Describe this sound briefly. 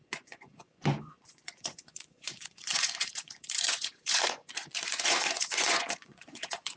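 Foil wrapper of an Upper Deck Series 1 hockey retail card pack being torn open and crinkled, with the cards inside handled and slid together. Scattered clicks and rustles.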